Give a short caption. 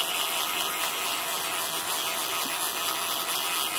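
Electric toothbrush running with a steady buzz while a capuchin monkey holds its brush head in his mouth. A few sharp clicks break in.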